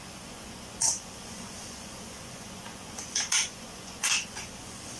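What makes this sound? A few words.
laptop keyboard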